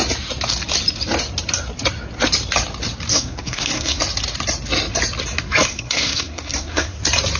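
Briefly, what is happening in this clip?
Several people eating cooked snails: a busy, irregular clatter of quick clicks as snail shells knock against steel plates and bowls while they are picked up and eaten, with short sucking noises among them.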